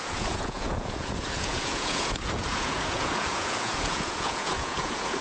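Fast, shallow river water rushing and splashing around a kayak in small rapids, with wind buffeting the microphone in a low rumble.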